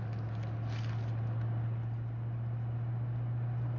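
Steady low hum of a car's cabin while driving, with a brief rustle about a second in.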